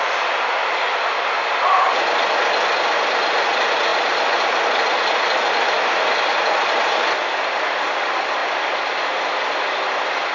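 Steady running noise inside the passenger cabin of a Kashima Rinkai Railway diesel railcar: an even hum and rush with no distinct events. There are faint clicks about two and seven seconds in.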